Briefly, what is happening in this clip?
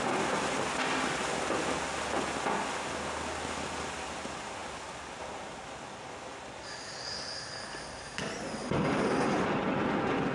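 A vigorous hydrogen-generating reaction of chemicals and water in a metal can, fizzing with dense crackling and popping that grows steadily louder as it boils up and foams over.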